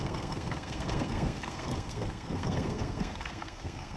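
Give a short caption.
Wind buffeting the microphone over the rumble of a mountain bike's tyres on a dirt trail, with scattered clicks and rattles from the bike over the bumps.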